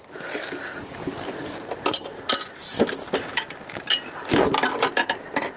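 Metal folding camping table being handled: a string of sharp clicks and clinks from its legs and frame, with a heavier thud about two-thirds of the way through as the table is turned upright and set down on its legs.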